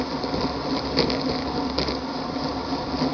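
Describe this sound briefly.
Wind rushing over a bike-mounted camera's microphone, with tyre and road noise, from a road bike moving at about 43 km/h in a group.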